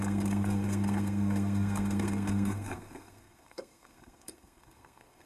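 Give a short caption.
Beko WTG front-loading washing machine tumbling a full load in the heating phase of its Daily 90°C programme, heard from inside the detergent drawer: the drum motor hums steadily under the sloshing of water and wet laundry.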